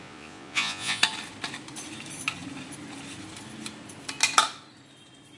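Stainless steel vacuum flasks and their lids being handled: a string of light metal clinks and knocks, the loudest a little under four and a half seconds in.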